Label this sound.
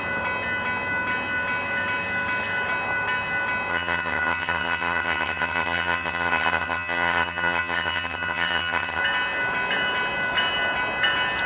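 crossing bell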